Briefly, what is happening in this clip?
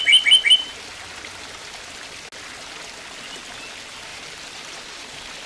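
Waterfall rushing steadily.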